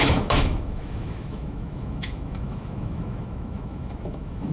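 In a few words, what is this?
tapping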